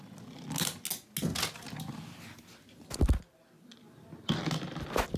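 Scattered plastic clicks and knocks from Beyblade tops and parts, with one heavy low thump about three seconds in, the loudest sound.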